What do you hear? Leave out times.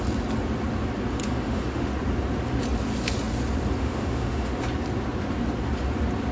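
Meat sizzling on a hot kamado grill's grate, with a few sharp metal clicks from tongs.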